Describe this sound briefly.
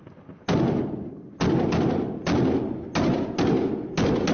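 A long run of cohetes, Mexican firework rockets, exploding one after another.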